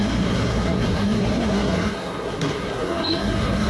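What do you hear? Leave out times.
Royal Vision Vendor bottle-drop vending machine's delivery mechanism motors running through a calibration cycle over a steady hum.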